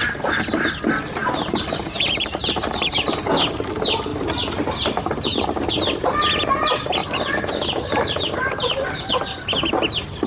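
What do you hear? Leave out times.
Ducklings peeping.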